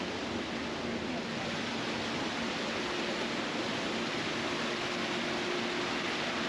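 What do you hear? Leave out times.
Steady rush of falling water, as from a waterfall or cascade running into a pond.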